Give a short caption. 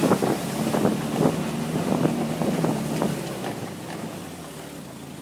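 Suzuki Vitara's engine running hard under load off-road, its pitch stepping up and down, with knocks and rattles from the body jolting over rough ground.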